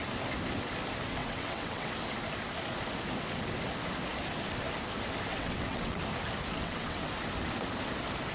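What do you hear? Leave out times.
Heavy thunderstorm rain falling steadily on a road.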